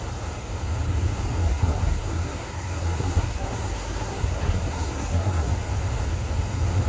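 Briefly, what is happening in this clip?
Steady low rumble of a car driving on an open road, heard inside the cabin: tyre, road and engine noise.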